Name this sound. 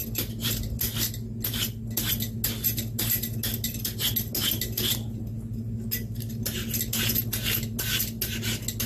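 vegetable peeler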